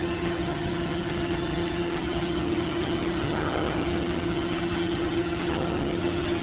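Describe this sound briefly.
AIIYME groomer-style pet blow dryer running steadily, a constant rush of air from its hose nozzle over a steady motor whine.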